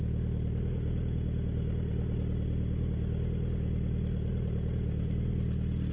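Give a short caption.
Motorcycle engine running at a steady, low speed while the bike rides along, with a few faint ticks.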